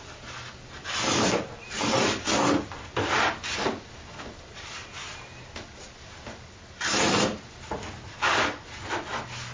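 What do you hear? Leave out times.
Marker scratching lines along a steel framing square on a pattern layout, with the square being slid and set down between lines: short scratchy strokes in a few clusters.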